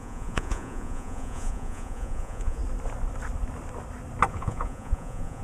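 Carniolan honey bees buzzing steadily as they fly around the hive entrance and a sugar-syrup feeder, with a few brief louder sounds, the strongest about four and a half seconds in.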